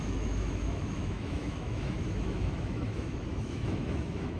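Steady running noise inside a Kawasaki R211T subway car in motion: the low rumble of wheels on rail and the car body's rattle.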